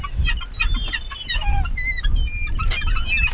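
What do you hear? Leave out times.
A flock of gulls calling, many short overlapping cries one after another, over a steady low rumble.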